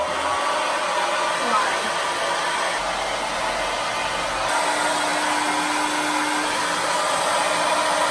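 Handheld hair dryer with a diffuser attachment running steadily, a continuous rush of blown air, with a faint low hum coming in about halfway through.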